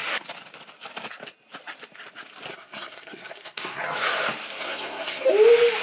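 Cardboard shipping box being opened by hand: crinkling and rustling of paper packing and box flaps, with a burst of tearing or scraping about four seconds in. Near the end comes a short high call that rises and falls.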